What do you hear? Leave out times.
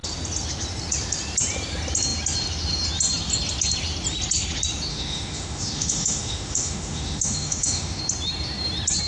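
Songbirds calling and singing in a spring forest.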